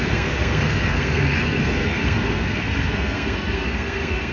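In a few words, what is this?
train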